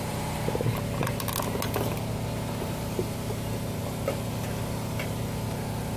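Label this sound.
footsteps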